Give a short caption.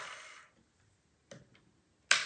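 Electric motors of a 1/14-scale RC hydraulic tracked skid steer loader whining, in two runs.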